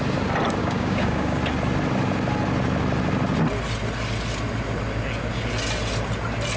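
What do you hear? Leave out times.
Diesel engines of tracked hydraulic excavators running steadily as they dig through snow and rubble.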